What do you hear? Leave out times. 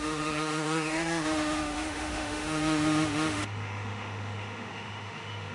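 A flying insect buzzing with a steady, slightly wavering pitch.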